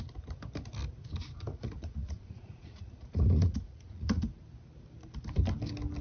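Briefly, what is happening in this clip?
Typing on a computer keyboard: irregular key clicks.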